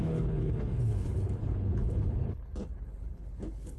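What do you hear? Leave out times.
Car cabin road noise while driving on the highway: a strong low tyre and engine rumble with a slowly falling hum.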